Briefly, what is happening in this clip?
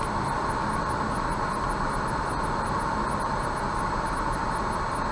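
Steady road and engine noise of a car driving on a highway at about 70 km/h, heard from inside the cabin.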